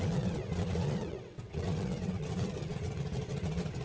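A Funny Car's supercharged V8 running during its pit warm-up: a loud, rough, fast-firing engine note that drops briefly about one and a half seconds in, then picks up again.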